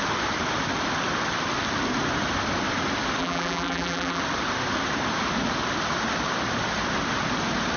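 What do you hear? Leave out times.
Creek in flood: muddy floodwater rushing steadily over and around a submerged low concrete bridge.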